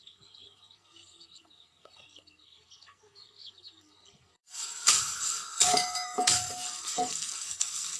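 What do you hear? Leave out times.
Chickens clucking in short, scattered calls, with small birds chirping high and busily behind them.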